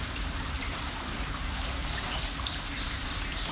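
Steady trickling and lapping of shallow floodwater, with a low steady noise underneath.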